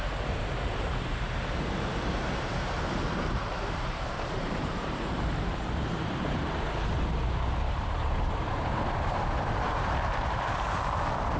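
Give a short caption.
Car driving over cobblestone and asphalt streets: a steady low rumble of tyre and road noise.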